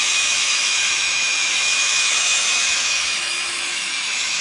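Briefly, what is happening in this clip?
Hecht 745 corded electric tiller running under load, its tines churning through garden soil. It makes a steady high whine over a rough churning noise that swells and eases a little as the machine bites and is pulled back.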